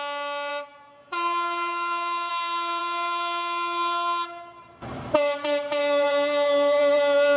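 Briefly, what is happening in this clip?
Diesel freight locomotive's two-tone air horn sounded over and over, switching between a higher and a lower note.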